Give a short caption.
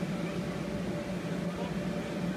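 Electric inflation blower of a bounce house running, a steady motor drone with an even hum.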